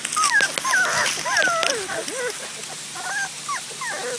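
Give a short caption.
Brittany puppies whimpering and whining: many short, high calls that slide up and down in pitch, often overlapping.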